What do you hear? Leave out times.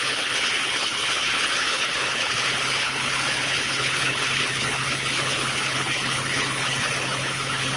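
A King thresher running steadily under load as dried bean plants are fed into it, driven through its PTO shaft and belts by a Fiat 640 tractor's diesel engine. A steady low hum sits under a dense, even machine noise.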